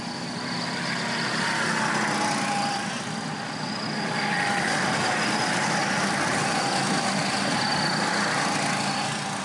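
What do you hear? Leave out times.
Go-kart engines running as karts lap the track. The sound swells and fades in several pass-bys, the pitch falling as each kart goes past.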